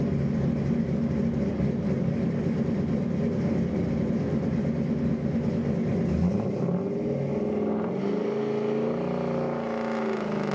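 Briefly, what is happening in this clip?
Chevy LS 327 V8 crate engine with a hydraulic roller cam, running on an engine dyno and heard through its two tall exhaust stacks.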